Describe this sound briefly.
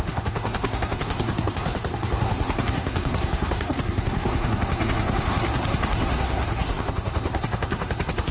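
Helicopter rotor chopping steadily in very rapid, even beats over a low engine hum.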